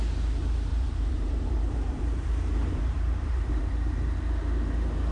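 A fishing boat's engine running steadily underway, a loud, even low rumble with the wash of its wake.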